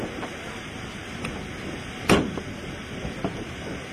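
Wind buffeting the microphone in a low, steady rumble, with one sharp knock a little over two seconds in.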